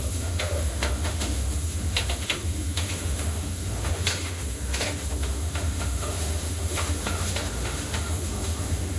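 Chef's knife tapping and scraping on a flat steel griddle as diced meat is chopped and pushed around, irregular metallic clicks several times a second over the sizzle of the meat frying and a steady low hum.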